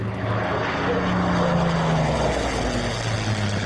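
A de Havilland Mosquito's twin Rolls-Royce Merlin V12 engines and propellers in a low flypast. The sound swells about half a second in, and the engine note drops in pitch as the aircraft passes.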